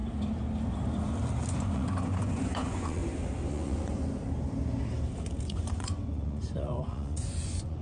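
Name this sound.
spray can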